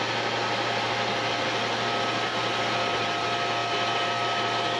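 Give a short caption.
Refrigeration vacuum pump running steadily with a low hum, evacuating the refrigerant circuit of a 20-ton rooftop unit after a brazed leak repair.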